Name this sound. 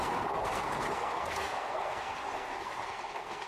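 passing train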